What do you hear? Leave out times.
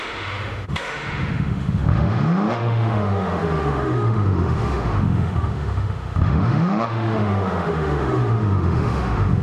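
BMW F82 M4's twin-turbo inline-six (S55) revved while standing, through a Fi Exhaust valvetronic cat-back with catless downpipe. A few long revs rise and fall.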